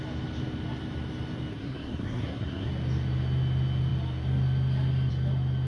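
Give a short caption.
Mercedes-Benz OF-1519 city bus's front-mounted diesel engine heard from inside the cabin while driving.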